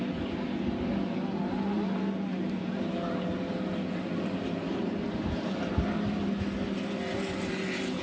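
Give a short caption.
Racing engines of 1.5-litre-class hydroplanes running at full speed on the course, a steady high-revving drone whose pitch wavers slightly.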